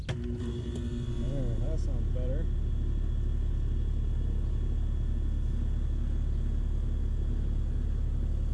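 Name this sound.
air conditioner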